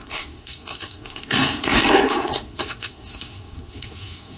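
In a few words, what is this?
card pack wrapper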